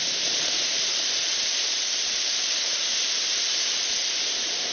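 A large potassium nitrate–sugar ('rocket candy') rocket motor firing in a static test. It starts abruptly and burns as a loud, steady hiss with no pops or bangs: the motor is burning cleanly without blowing up.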